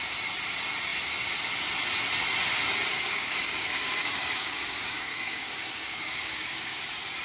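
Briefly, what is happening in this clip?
Steam hissing from the steam locomotive 45596 Bahamas, an LMS Jubilee 4-6-0.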